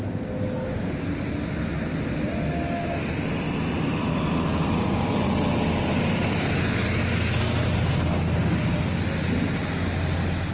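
A vehicle passing close by on a city street, its rumble swelling to a peak about seven and a half seconds in and then fading away.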